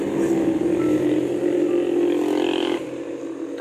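A motor vehicle engine running steadily, loud and close, its drone dropping away about three seconds in.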